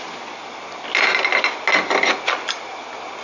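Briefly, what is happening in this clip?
Light metallic clicks and taps from a bicycle's front caliper brake being handled and adjusted against the wheel rim.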